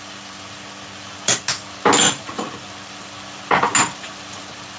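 Three short bursts of clicks and clatter from plastic spice jars being handled, shaken and set down around a metal stockpot, over a faint steady hum.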